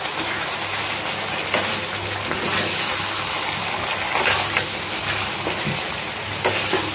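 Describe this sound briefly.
Chicken and potato curry sizzling in a nonstick pan as it is fried down in thick gravy, a steady frying hiss with a few sharp knocks and scrapes of a silicone spatula against the pan as it is stirred.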